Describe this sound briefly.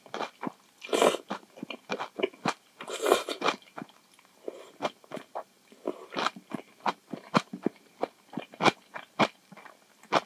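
Close-miked mouth sounds of a person eating instant miso ramen noodles.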